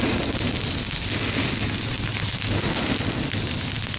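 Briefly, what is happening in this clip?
Steady crackling and fizzing noise, thick with small sharp clicks, like static or a fire.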